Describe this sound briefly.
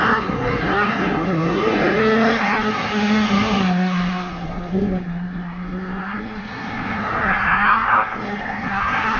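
First-generation BMW MINI rally car driven flat out: the engine revs climb through the gears, drop on each lift or shift, and climb again, repeatedly. Tyres squeal through the corners at times.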